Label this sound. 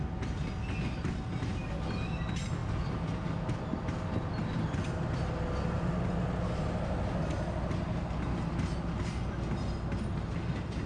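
train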